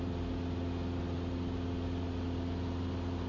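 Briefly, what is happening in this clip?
Cessna 172S's four-cylinder Lycoming engine and propeller running steadily at cruise power, heard inside the cabin as an even drone.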